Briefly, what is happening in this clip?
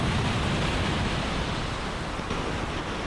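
Ocean surf with wind buffeting the microphone.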